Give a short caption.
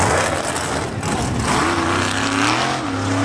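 Off-road race buggy's engine running hard, revving up and down several times as it drives a dirt course.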